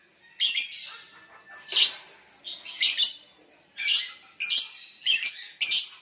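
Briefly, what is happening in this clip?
Lovebird singing in long runs of shrill chirps and twitters.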